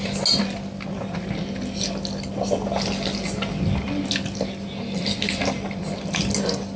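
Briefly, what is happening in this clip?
Close-up eating sounds: wet chewing and lip-smacking on creamy pasta and fried chicken.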